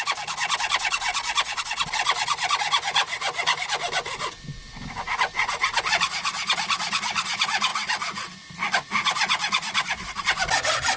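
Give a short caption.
Hand saw cutting a hardwood block with fast back-and-forth strokes, in three long runs with short breaks.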